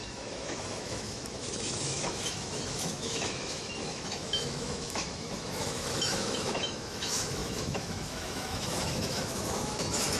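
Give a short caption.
Freight cars rolling slowly past on jointed rail, their wheels clacking over the rail joints with a steady rumble and creak of the loaded cars.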